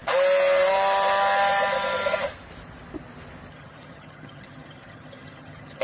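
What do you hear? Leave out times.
Battery-powered handheld strapping tool working a plastic strap around a bale. First its motor runs briefly with a falling pitch as it tensions the strap.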